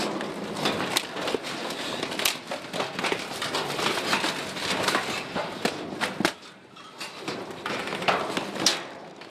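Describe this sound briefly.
Spiked compaction roller of a Bergmann Roll-Packer rolling over bulky waste in an open steel container, crushing a leather sofa and other furniture.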